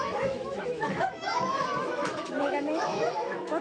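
Many overlapping voices of adults and children chattering at once, a steady crowd babble with no single voice standing out.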